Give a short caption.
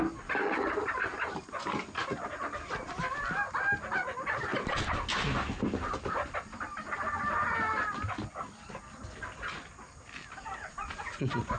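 Chickens clucking in a coop.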